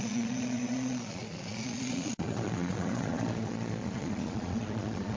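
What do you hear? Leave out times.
An engine running steadily.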